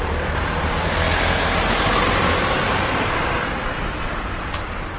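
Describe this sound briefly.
Street traffic.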